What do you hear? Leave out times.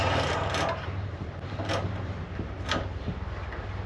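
Plastic pass-through mounting ties for an electric radiator fan being pulled through their locking clips, a series of short scratchy ratcheting rasps, with a steady low hum underneath.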